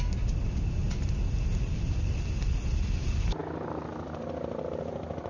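A large fire burning with a low rumble and scattered crackles. About three seconds in it cuts suddenly to the quieter, steady beat of a helicopter's rotor.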